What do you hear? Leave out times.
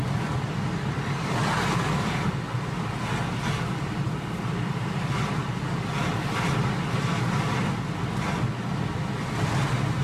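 Steady road and engine rumble of a car heard from inside the cabin while driving.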